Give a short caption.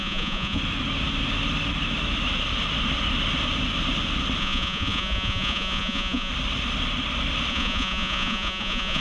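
Cruiser motorcycle running at a steady road speed: the engine's low rumble under a loud, steady rush of wind on the camera's microphone.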